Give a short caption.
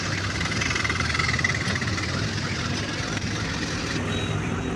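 Auto-rickshaw engine running steadily as it drives through traffic, heard from inside the open cab along with road noise.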